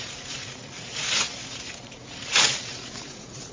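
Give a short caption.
Clear plastic wrapping crinkling and rustling as it is handled and pulled open, with a few louder crackles.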